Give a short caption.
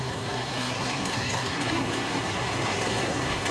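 Sawdust-making machine (wood log crusher) running with no load: its motor and cutter rotor spin with a steady, loud hum before a log reaches the blades.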